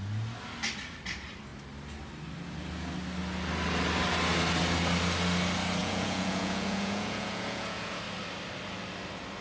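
A car passing close by: engine hum and tyre noise build to a peak about three and a half to four and a half seconds in, then fade away. Two short clicks sound about half a second in.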